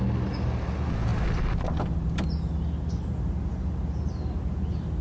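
Small car's engine idling with a steady low hum. Nearly two seconds in, a car door clunks twice, about half a second apart, as it is opened and shut.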